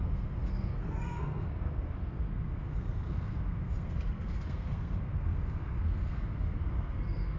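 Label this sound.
cat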